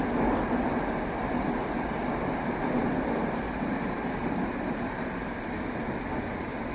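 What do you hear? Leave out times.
Moscow Metro 81-765 'Moskva' train running between stations, a steady rumble of wheels and running gear heard from inside the car.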